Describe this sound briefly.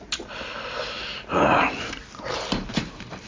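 Close-miked eating: chewing and mouth noises of two people working through mouthfuls of rice porridge, with fingers scraping and tapping steel plates in scattered irregular clicks.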